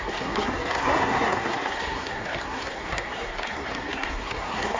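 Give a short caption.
Seawater washing and splashing against shoreline rocks.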